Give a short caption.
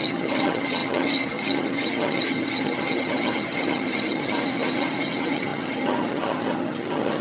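Craftsman metal lathe running with the chuck turning, and a cutting tool scraping metal from the part's bore.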